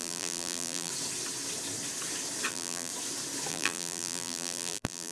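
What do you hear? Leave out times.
A steady watery hiss with a few soft knife taps on a plastic cutting board as a green chili is sliced.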